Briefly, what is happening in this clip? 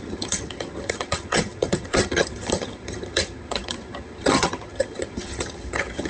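Cardboard camera box being handled and opened by hand.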